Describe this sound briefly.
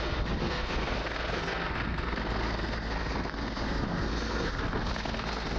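Helicopter hovering low close by, its rotor and turbine engine running loud and steady.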